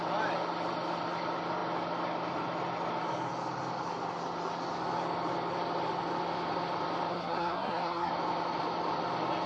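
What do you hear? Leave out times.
Electric feed pellet mill running steadily under load, a constant motor-and-die drone as pellets are pressed out of the die and down the discharge chute.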